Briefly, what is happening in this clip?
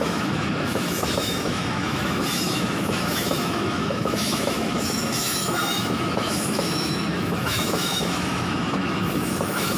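Pakistan Railways passenger coaches rolling past close by on a curve: steady, loud wheel-and-rail rumble with a continuous high squeal from the wheel flanges grinding through the bend, and occasional clacks at the rail joints.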